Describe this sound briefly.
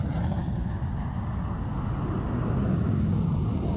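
Military fighter jet flying past, its engine roar loud and continuous.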